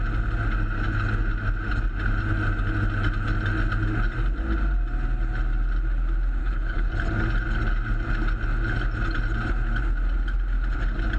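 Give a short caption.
Holden Torana open-sedan race car's engine heard from inside the cabin, running hard under racing load, its note shifting a couple of times with the throttle.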